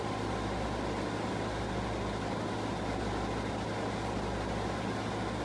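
Steady background room noise: a low hum under an even hiss, with no distinct events.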